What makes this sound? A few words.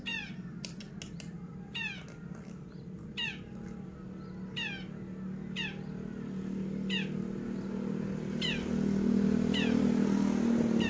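shrike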